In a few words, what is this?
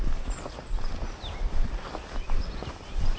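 camera shutter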